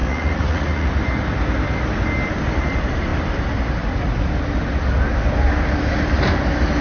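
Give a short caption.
Steady low outdoor rumble of street and traffic noise around a Bombardier Flexity 2 tram standing or creeping at a stop.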